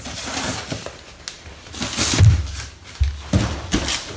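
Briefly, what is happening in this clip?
Plastic postal mailer bag crinkling and rustling as it is handled and torn open.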